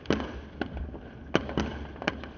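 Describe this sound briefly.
Fireworks going off across the neighbourhood.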